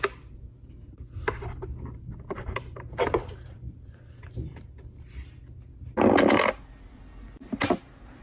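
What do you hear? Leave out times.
Hands handling 3D-printed plastic pieces.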